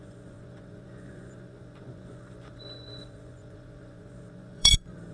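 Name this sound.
camera handling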